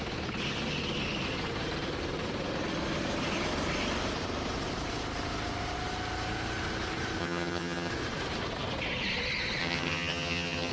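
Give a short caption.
Rental go-kart's 390 cc four-stroke single-cylinder engine heard from on board, its note rising and falling with the throttle through the corners and straights, over a steady rushing noise.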